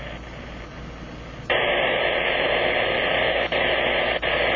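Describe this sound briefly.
Powerline interference on a Kenwood transceiver's AM receiver.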